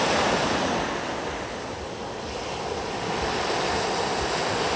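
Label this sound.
ocean waves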